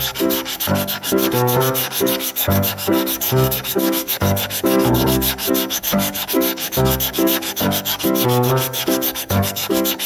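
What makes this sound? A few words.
pen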